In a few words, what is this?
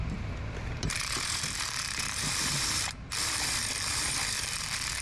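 power ratchet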